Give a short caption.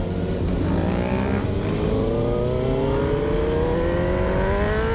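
Suzuki GSX-R sportbike engine heard from on board under acceleration.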